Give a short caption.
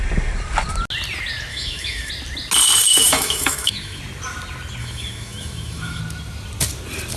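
A disc golf throw.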